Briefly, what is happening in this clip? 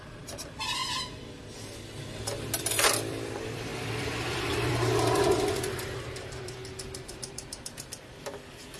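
Hand-marking steel tubing: white chalk scratching and tapping on the steel tube.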